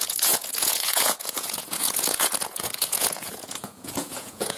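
Foil wrapper of a trading card pack being torn open and crinkled by hand: dense, irregular crackling and tearing, busiest in the first three seconds and thinning out near the end.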